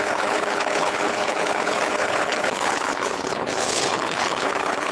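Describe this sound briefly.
Fox V4 ultralight's engine and propeller droning steadily in flight, with wind rushing over the microphone in strong gusts that come and go.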